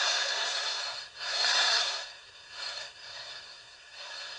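Hiss from an RX2 antenna noise bridge heard through a shortwave receiver tuned to 10 MHz, rising and falling in waves as the reactance dial is turned and fading away toward the end. The fading hiss is the bridge coming to its null as it balances against an 82 pF capacitor on its unknown port.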